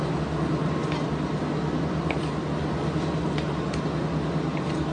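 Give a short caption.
Steady hum of a kitchen fan, with faint scattered clicks of a large chef's knife cutting through fish steaks onto a plastic cutting board.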